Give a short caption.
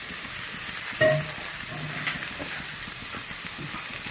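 Onions, curry leaves and green chillies sizzling in oil in a kadai while a perforated spatula stirs them, with sharp knocks and scrapes of the spatula against the pan.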